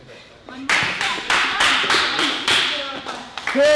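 Hands clapping steadily, about three claps a second, starting about a second in, with short shouts of encouragement in between.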